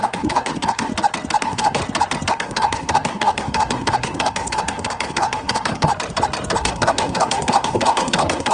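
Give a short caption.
Robson 5 hp Fairbanks Morse single-cylinder stationary diesel oil engine running steadily, with a fast, even beat of firing strokes and valve-gear clatter.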